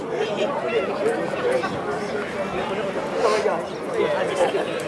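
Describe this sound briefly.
Indistinct chatter of several spectators' voices talking among themselves.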